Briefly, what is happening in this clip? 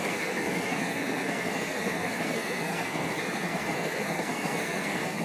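Express passenger train rushing past at speed behind a WAP-7 electric locomotive: a loud, steady roar of coach wheels on the rails and rushing air.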